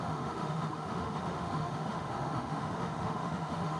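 Homemade used-oil stove burner with a no-weld coupling-reducer nozzle burning strongly: a loud, steady roar of flame and forced air.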